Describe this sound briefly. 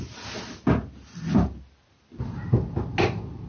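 Irregular knocks, clatters and thumps of objects being handled and set into a small plastic drawer unit.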